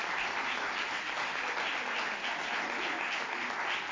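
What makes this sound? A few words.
applause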